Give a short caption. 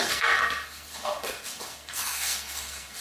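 Moulded Elapor foam parts of a model plane being handled: the fuselage shells are lifted apart and set down on a wooden table.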